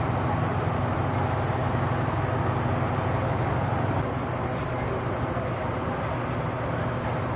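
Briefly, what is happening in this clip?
Fire engine's engine running steadily at the fireground, a continuous low hum.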